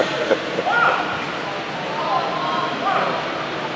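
A short laugh close by, then faint voices chattering, echoing in a large gymnasium.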